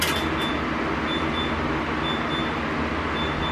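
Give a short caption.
French-door refrigerator's door-open alarm beeping.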